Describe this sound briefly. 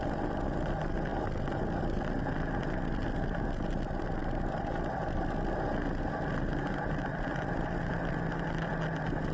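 Electric mountain bike riding on tarmac with its motor in Turbo, the strongest assist mode: a steady mechanical drone of motor and rolling noise, with a faint hum running through it.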